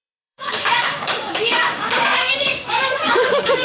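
A group of children chattering and calling out, many high voices overlapping, starting about half a second in.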